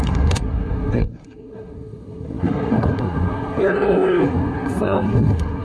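Road noise inside a moving car's cabin on the highway, a dense low rumble. It drops off abruptly about a second in and builds back by the middle, with a voice heard over it a few seconds in.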